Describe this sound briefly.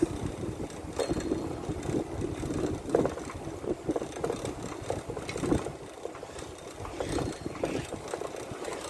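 Rumble and wind noise from a bicycle rolling along a paved path, with a muffled voice now and then.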